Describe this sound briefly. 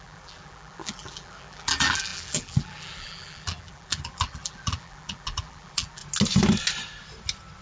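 Flush side cutters snipping component leads off the underside of a soldered circuit board.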